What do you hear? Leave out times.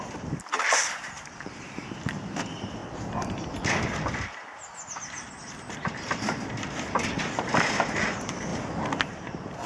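A puppy's claws scratching and knocking at a wooden gate with wire mesh, in irregular scrapes and taps.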